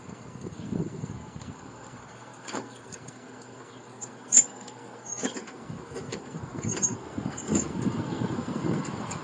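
Key and lock of a Dixie Narco 501e soda vending machine: several sharp metallic clicks as the lock is worked, the loudest about halfway through. Near the end comes a low rumble as the front door is unlatched and swung open, over a steady faint hum.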